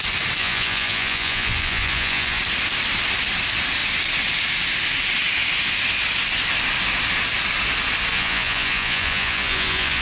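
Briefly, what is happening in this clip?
Heavy monsoon rain pouring onto roads and pavement, a dense, steady hiss, with an uneven low rumble underneath.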